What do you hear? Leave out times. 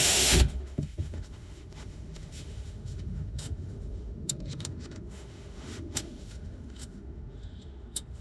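Hand ratchet clicking and scattered metal clinks of tools on rear brake caliper hardware while the bolts are tightened.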